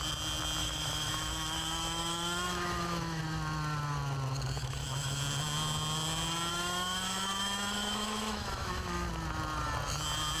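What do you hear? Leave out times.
125cc two-stroke kart engine heard from on board at racing pace.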